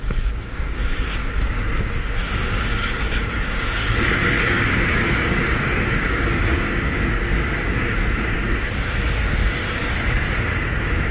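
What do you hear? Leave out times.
Rushing air buffeting the microphone of a head-mounted camera during a fast speedriding descent.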